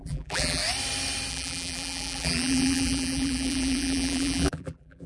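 Electric drill drilling out the rivets that hold a tube socket to an amplifier chassis. The motor spins up, dips and speeds up again about halfway through, runs steadily, then stops suddenly near the end.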